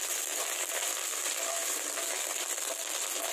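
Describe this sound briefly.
Mustard seeds, fenugreek and curry leaves frying in hot oil in a pan: a steady sizzle full of small crackles.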